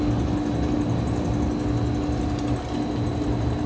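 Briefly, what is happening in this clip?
Machinery of a puffed-snack extrusion production line running: a steady mechanical hum with several constant tones.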